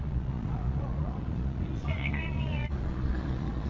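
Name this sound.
voice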